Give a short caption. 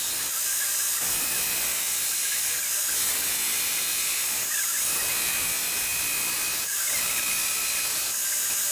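Electric belt grinder running with a steel knife blade held flat against the moving belt, a loud, steady grinding hiss with faint whining tones.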